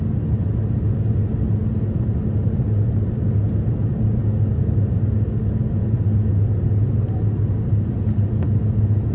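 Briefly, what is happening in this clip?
Airbus A350-900 cabin noise on approach: a steady low rumble of airflow and Rolls-Royce Trent XWB engine drone, with a low hum running through it.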